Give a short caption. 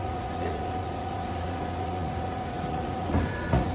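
Vertical hydraulic clothes baler's power unit running with a steady hum and whine.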